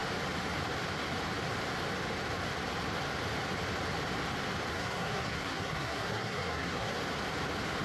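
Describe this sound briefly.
Water rushing steadily over a rocky, multi-tiered waterfall and the rapids below it, running full after winter rains.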